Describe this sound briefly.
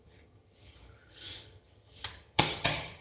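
Knife chopping on a cutting board.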